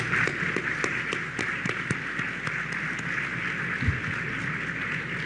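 Applause: hand claps close to the microphone, about three a second, over a crowd clapping, dying down over the first few seconds.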